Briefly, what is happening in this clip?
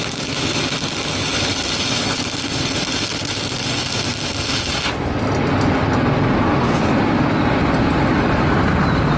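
Stick-welding arc crackling and hissing in two runs.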